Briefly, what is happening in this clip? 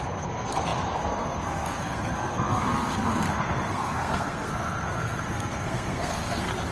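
Shallow stream water sloshing and splashing around bare legs as a person wades through it, over the steady sound of the running stream. Several sharper splashes stand out.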